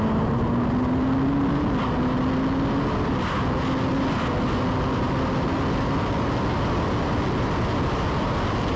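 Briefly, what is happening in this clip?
Turbocharged Suzuki Hayabusa 1300cc inline-four drag bike, heard from on board. It holds steady revs at the line.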